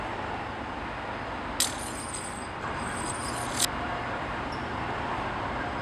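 Steady city street traffic noise. About one and a half seconds in comes a high metallic jingling that lasts about two seconds, starting and ending with a sharp clink.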